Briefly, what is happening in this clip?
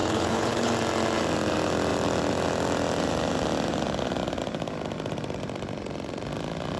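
Small gasoline engines of a radio-controlled Cessna 337 push-pull twin model running as it taxis.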